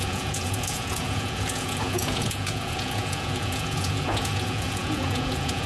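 Sun-dried beef steaks frying in oil in a nonstick pan: a steady sizzle with many small crackles and pops.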